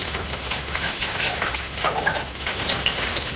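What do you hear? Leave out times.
Steady hiss of hot oil in an electric deep fryer as frozen crinkle-cut fries are poured into its wire basket, with a few louder bursts of plastic bag crinkling and fries dropping into the basket.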